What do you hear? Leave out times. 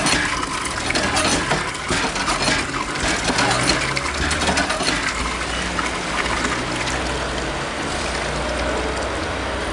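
Water poured out and rushing and splashing along a stone street gutter.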